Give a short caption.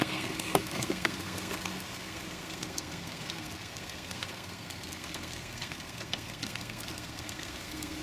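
Scattered sharp plastic clicks and knocks, with rustling in between, as hands work the glove box and the cabin air filter housing and slide out the pleated filter.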